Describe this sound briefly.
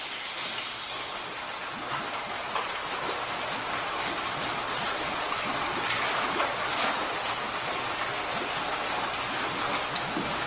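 Steady rushing and splashing of water pouring from a pipe into an eel holding tank, with eels splashing as they are netted.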